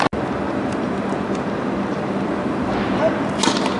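A tennis serve: the racket strikes the ball once with a sharp crack about three and a half seconds in, over faint steady outdoor background.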